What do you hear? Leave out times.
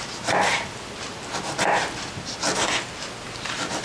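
Kitchen knife slicing through tomatoes and knocking on a wooden cutting board.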